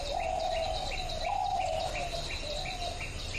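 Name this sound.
bird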